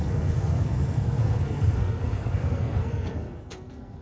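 Low rumble of a passing vehicle that drops away about three seconds in, followed by a single sharp click.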